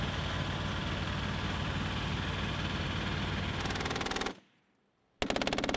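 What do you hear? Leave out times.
Avenger's .50-calibre FN M3P machine gun firing rapid bursts.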